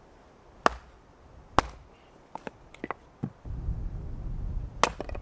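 Gränsfors Bruk Wildlife hatchet splitting a small log on a chopping block: three loud, sharp knocks with lighter taps between them. Wind rumbles on the microphone from a little past halfway.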